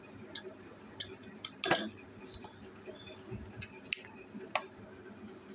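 Scattered light clicks and clinks of a metal spoon against a small glass bowl and of a plastic container being handled, with a louder knock about two seconds in.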